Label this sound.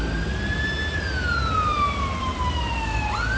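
siren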